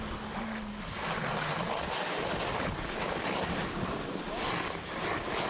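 Skis scraping and hissing over firm, wind-textured snow, surging with each turn about once a second, with wind buffeting the microphone underneath.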